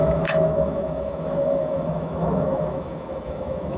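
A lighter clicking once, a sharp click about half a second in, over a low background with a faint steady hum.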